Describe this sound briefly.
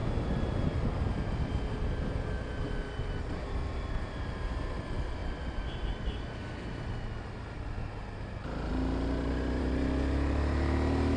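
Sport motorcycle engine running under way, its note rising and falling several times as the throttle opens and closes, with steady wind noise over it.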